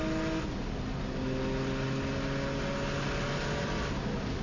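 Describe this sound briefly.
Turbocharged BMW E30's M50 straight-six, with a 3-litre crank and a Precision turbo, at full throttle, its pitch rising steadily through each gear and dropping sharply at each of about five upshifts. Heard from inside the cabin with the window open a little.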